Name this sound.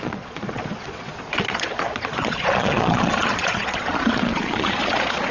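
water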